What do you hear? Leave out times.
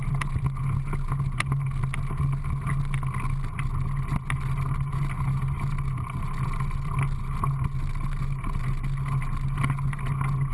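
Mountain bike riding down a dirt and gravel trail: steady rushing rumble of wind and tyre noise on a bike-mounted camera's microphone, with frequent small clicks and knocks as the bike rattles over roots and stones.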